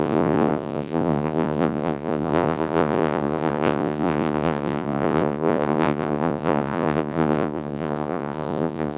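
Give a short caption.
Wind buffeting the microphone over the rush of water along the hulls of a WindRider 16 trimaran sailing through chop. The noise is steady and flickers with the gusts.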